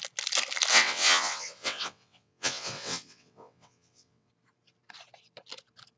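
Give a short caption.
Foil wrapper of a 2014 Certified football card pack crinkling and tearing as it is handled and opened.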